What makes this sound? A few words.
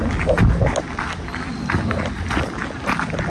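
footsteps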